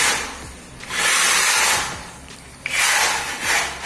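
Sections of an aluminium telescopic levelling staff sliding against each other by hand: a scraping hiss in three strokes about a second and a half apart, then a short click near the end.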